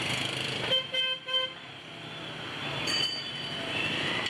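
Street traffic with motorbike engines running close by; about a second in, a vehicle horn beeps three quick times.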